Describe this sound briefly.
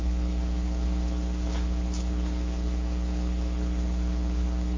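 Steady electrical mains hum, a low buzz with a stack of higher overtones, holding at one level throughout.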